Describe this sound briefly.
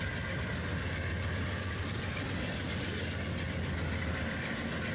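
Amtrak passenger train's stainless-steel cars rolling past close by, a steady rumble with wheels clacking over the rail joints.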